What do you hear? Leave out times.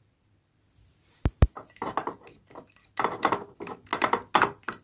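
Silicone spatula stirring thick dish soap and salt in a glass dish.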